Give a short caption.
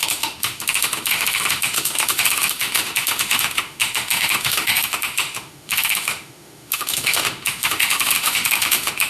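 Typing on a computer keyboard.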